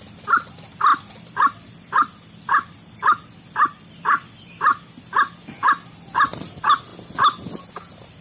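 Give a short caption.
White-breasted waterhen calling.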